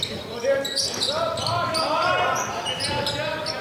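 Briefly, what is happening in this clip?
Live basketball game sound: a basketball dribbling on a hardwood court, among shouts from players and spectators.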